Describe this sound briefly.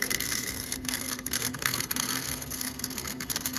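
Flux-core wire-feed welder arcing as it lays beads on the steel branch chute of a chipper shredder.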